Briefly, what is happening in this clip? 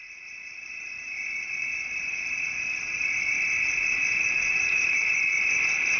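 Night-time cricket chirring: a steady, high, finely pulsing trill that fades in slowly from silence and grows louder.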